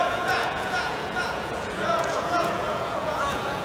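Indistinct voices echoing in a large sports hall: several people talking and calling out at once, none clearly in front.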